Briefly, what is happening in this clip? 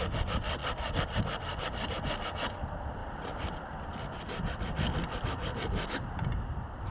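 Small hand saw cutting through a dry branch.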